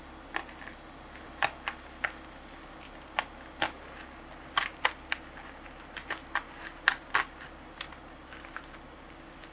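Bubble wrap being handled and peeled off a new shock absorber body, crinkling and crackling in scattered, irregular sharp clicks, thickest in the middle.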